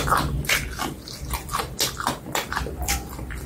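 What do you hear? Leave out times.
Close-miked biting and chewing of fried chicken drumsticks, with many irregular sharp crunches from the crispy breaded coating.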